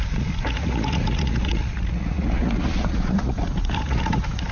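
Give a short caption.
Specialized Stumpjumper Evo mountain bike being ridden over trail: a steady low rumble and rattle picked up through the handlebar-mounted camera, with wind on the microphone and scattered clicks and knocks.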